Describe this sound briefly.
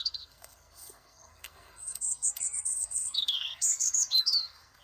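Birds calling.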